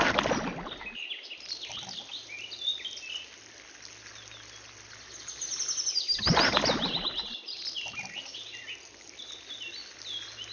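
Water pouring from a small watering can in two short splashy runs, one at the start and one about six and a half seconds in. Birds chirp throughout.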